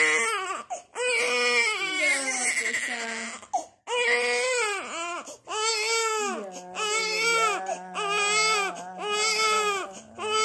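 A baby crying hard: a long run of wailing cries, each about half a second to a second long, rising and falling in pitch, with short breaks for breath between them.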